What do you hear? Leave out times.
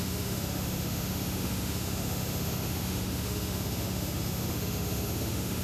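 Seaplane's propeller engine droning steadily in flight, heard inside the cabin as a constant low hum with rushing air over it.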